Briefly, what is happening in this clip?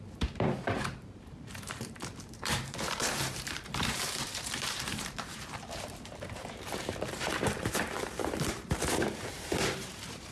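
Crinkling and rustling of plastic and paper record packaging handled close up as a 12-inch vinyl LP is unwrapped and slid out of its sleeve.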